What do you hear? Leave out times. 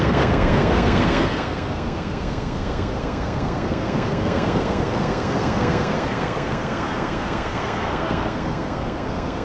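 Ocean surf breaking and washing on the beach, swelling loudly several times as waves come in, with wind rushing over the microphone.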